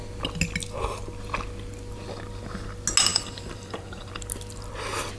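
Two people chewing and slurping glass noodles (funchoza) with chicken and vegetables: soft, scattered wet mouth sounds, with one sharp click about halfway through.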